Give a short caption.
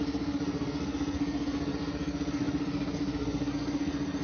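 Cummins M11-G2 inline-six diesel engine of a 250 kW generator set running steadily and putting out voltage, a loud, even hum that does not change.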